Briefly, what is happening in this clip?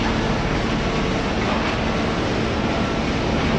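Recycling plant's crushing and sorting machinery running: a loud, steady mechanical din with several constant hums.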